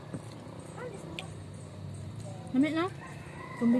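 A rooster crowing once about three seconds in: a steeply rising start, then a thinner held note.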